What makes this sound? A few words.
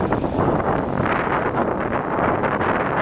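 wind noise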